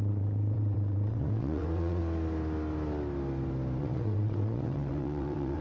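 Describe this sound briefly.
Snowmobile engine running as it is ridden over snow.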